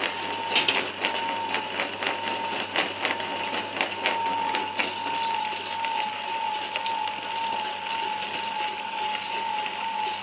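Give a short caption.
Small animal-feed pellet mill running steadily, its motor humming with a constant whine. Freshly pressed feed pellets patter and click as they drop out of the chute into a plastic bucket.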